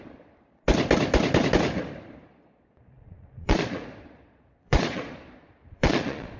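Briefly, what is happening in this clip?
.223 AR-15-style rifle firing: one shot, a quick string of about five.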